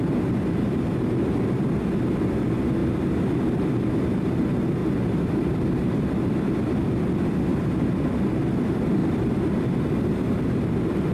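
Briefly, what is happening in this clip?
Japan Airlines Boeing 767-300 jet airliner in flight, heard inside the cabin: a steady, low rushing noise of engines and airflow that stays unchanged throughout.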